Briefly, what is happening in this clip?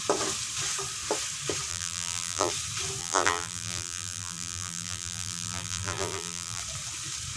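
Chicken pieces sizzling in a wok of fried spice paste.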